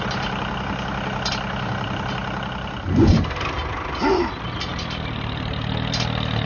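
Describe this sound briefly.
Steady engine-like running hum of a miniature DIY toy tractor towing a roller.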